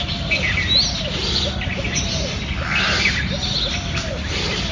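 Birds chirping and calling: scattered high chirps and a lower call repeated about twice a second, over a steady low background rumble.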